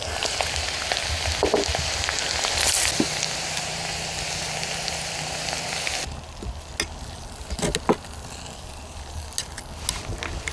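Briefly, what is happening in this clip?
A ceramic clink as a lid is handled on a hot clay stew pot, over a steady hiss.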